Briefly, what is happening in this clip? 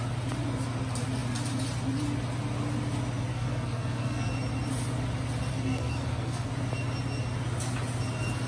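Steady low mechanical hum of kitchen equipment at a flat-top griddle station, with a few light clicks of a metal spatula against the steel griddle.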